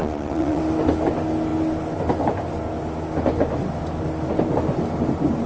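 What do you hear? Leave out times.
JNR 185 series electric train running at speed, heard from the gangway between two cars: the MT54 DC traction motors hum with a steady tone under a continuous clatter of irregular clicks and knocks from the wheels on the rails and the gangway plates rubbing together.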